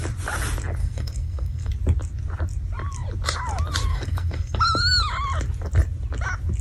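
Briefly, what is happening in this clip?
Newborn kittens mewing: a few short, high, rising-and-falling cries.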